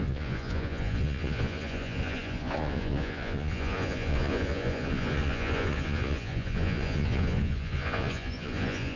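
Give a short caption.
Wind buffeting a GoPro Hero7 Black's microphone on a descending mountain bike, with the tyres crunching over a loose dirt and gravel trail and frequent knocks and rattles from the bike hitting bumps.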